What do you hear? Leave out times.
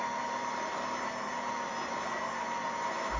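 Krups stand mixer running steadily with a high motor whine, its dough hook kneading a freshly floured yeast dough in the steel bowl.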